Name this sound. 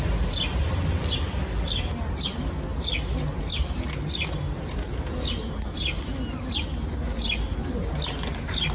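bird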